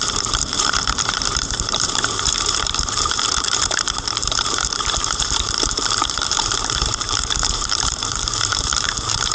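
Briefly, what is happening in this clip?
A car driving on a wet road in heavy rain: a steady hiss of tyres and rain over a low rumble, unbroken throughout.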